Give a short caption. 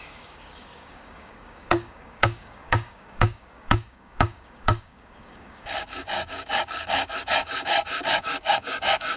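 A wooden club pounding a wooden stake into the ground.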